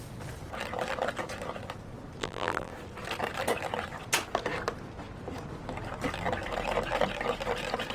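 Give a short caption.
Ladle and spatula stirring thick tteokbokki sauce in a steel pan: the sauce sloshes and slurps in uneven spells.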